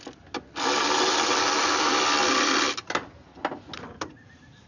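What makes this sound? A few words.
impact wrench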